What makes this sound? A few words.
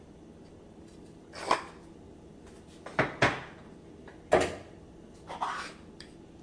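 kitchenware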